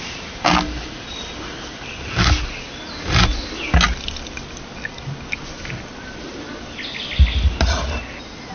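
A handful of short, soft knocks and taps spread over several seconds, kitchen utensils handled against a clay pot, over a faint steady outdoor background.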